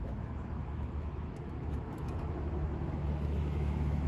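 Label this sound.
rumble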